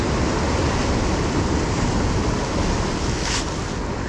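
Sea surf breaking and washing over the boulders of a rock jetty, with wind rumbling on the microphone. A brief hiss stands out about three and a half seconds in.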